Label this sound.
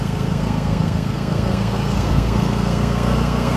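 car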